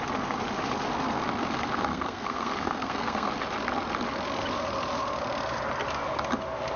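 Steady wind and road noise from riding an e-bike, with a faint steady whine coming in about four and a half seconds in.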